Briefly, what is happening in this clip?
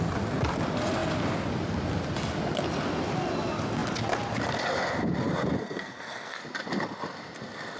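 Skateboard wheels rolling on a hard outdoor sports-court surface, with three sharp clacks of the board.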